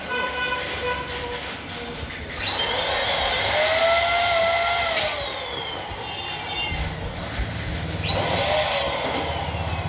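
Latex balloons squeaking as hands press, rub and twist them together onto the frame: several squeals that slide up and then down in pitch, the clearest about two and a half seconds in and again near the end. A low rumble, like passing traffic, grows louder in the last few seconds.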